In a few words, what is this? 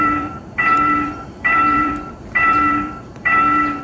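crossing bell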